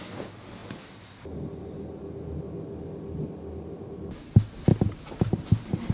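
Electric roller shutter motor humming steadily for about three seconds, starting one and a half seconds in, as the shutter rises. Near the end come several sharp knocks of footsteps on a wooden floor.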